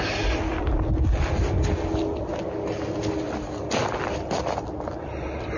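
Footsteps of a person walking over grass, uneven thuds strongest in the first two seconds, with a couple of sharp clicks about four seconds in.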